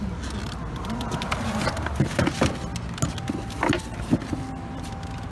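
Handling noise: several sharp clicks and knocks, bunched in the middle, as the phone is moved around the motorcycle's open plastic top trunk. They sit over a steady low rumble.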